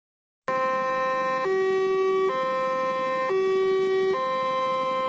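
Railway level-crossing alarm sounding its low-pitched two-tone warning: a higher and a lower note alternate, each held just under a second, signalling that a train is about to pass. Road traffic runs underneath, and the alarm starts after a short silent gap about half a second in.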